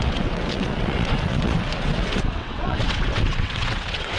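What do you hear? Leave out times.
Wind buffeting the microphone: a steady rushing noise with a low rumble, with a few faint ticks scattered through it.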